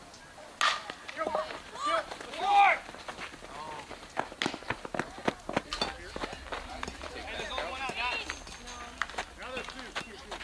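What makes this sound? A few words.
baseball bat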